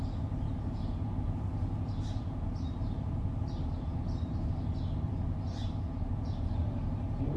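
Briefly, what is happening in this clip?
Steady low hum of distant city traffic.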